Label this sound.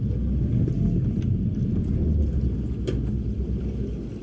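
outboard motor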